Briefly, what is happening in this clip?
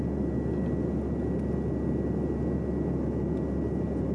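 Steady cabin noise inside a Bombardier CRJ700 jet in flight: the dense rush and drone of the airliner.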